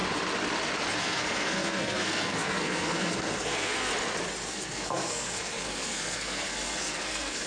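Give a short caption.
Factory floor noise: a dense, steady din of running machinery with scattered knocks.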